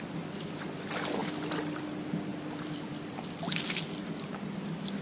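A short splash about three and a half seconds in as a small hooked bass is swung out of the water on the line.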